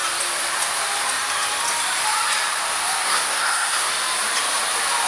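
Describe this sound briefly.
Steady, hiss-like din of an indoor bumper-car arena while the cars are running, with faint distant voices.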